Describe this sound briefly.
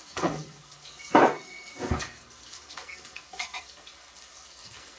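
Kitchen pans and utensils clattering.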